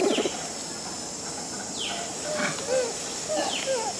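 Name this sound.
monkey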